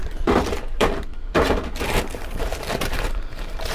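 Clear plastic bag crinkling and crackling in irregular bursts as a pleather-covered Necronomicon prop book is handled and worked out of it.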